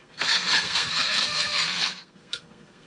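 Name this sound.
power drill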